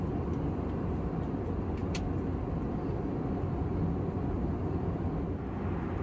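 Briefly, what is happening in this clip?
Steady cabin noise of an Airbus A321neo airliner in cruise: the rush of airflow and the drone of the engines.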